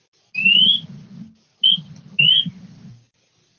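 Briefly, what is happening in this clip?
A bird calling.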